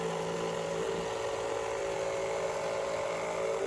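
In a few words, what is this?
jigsaw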